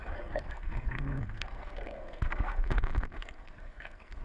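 Muffled underwater sound picked up by a GoPro in its waterproof housing: a low water rumble with gurgling and bubbling, a brief low hum about a second in, and a few sharp knocks around two and a half to three seconds in.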